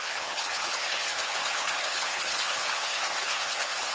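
Chili sambal sauce bubbling and sizzling in a wok as it cooks down, a dense, steady crackle.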